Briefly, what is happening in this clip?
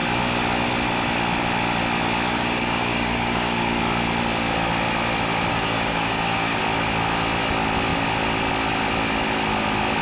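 Old Homelite hedge trimmer two-stroke engine converted to run on compressed air, running fast and loud with a steady buzz.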